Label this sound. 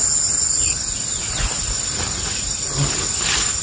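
insects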